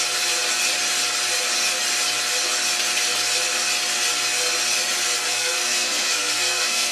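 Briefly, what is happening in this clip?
iRoaster 600 coffee roaster running mid-roast: a steady whir of the drum and fan with a constant hum, and the dry rustle of coffee beans tumbling in the drum.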